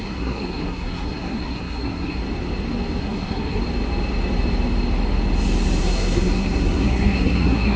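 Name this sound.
freight train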